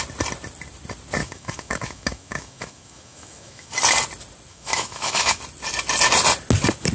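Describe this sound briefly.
Ice cubes rattling and clinking against a cup. A few light taps and clicks come first.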